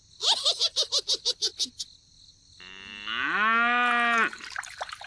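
A quick run of about ten short chirping pulses lasting a second and a half. After a pause, a cow moos once, its pitch rising and then held for about a second before it cuts off.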